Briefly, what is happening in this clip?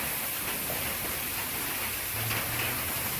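Bacon strips and potatoes sizzling on a hot Blackstone flat-top griddle: a steady frying hiss.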